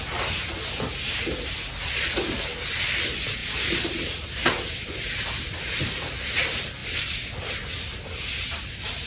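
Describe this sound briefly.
Felt whiteboard eraser wiping across the board in quick back-and-forth strokes, a dry rubbing hiss as the writing is cleared.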